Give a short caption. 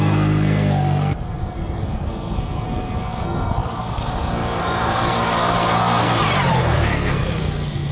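Quad bike engine running and revving as it is ridden over sand, its pitch rising and falling with the throttle.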